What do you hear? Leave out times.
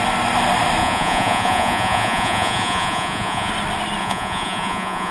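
Snowmobile engine running under way on a trail, over a steady rush of noise.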